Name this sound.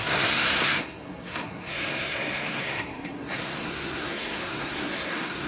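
air blow gun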